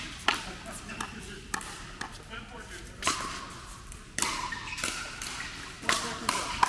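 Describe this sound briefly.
Pickleball paddles hitting a plastic pickleball in a fast rally.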